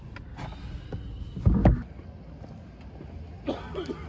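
Low steady rumble inside a car, broken by a single loud thump about two seconds in. After that the background is quieter, with a brief, fainter sound near the end.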